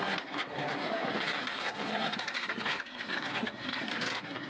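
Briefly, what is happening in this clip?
Rally car driven fast on a gravel road, heard from inside the cabin: a dense rattle of loose stones hitting the underbody and wheel arches over loud tyre noise, with the engine running underneath.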